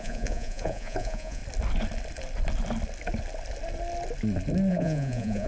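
Water sloshing and bubbling around a camera held underwater, muffled by the water, with scattered clicks. Near the end a muffled voice calls out through the water, its pitch sliding down.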